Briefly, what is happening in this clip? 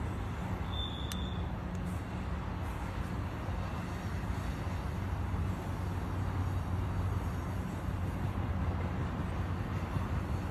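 Double-stack container freight train rolling past, a steady low rumble of wheels on rail joints and cars.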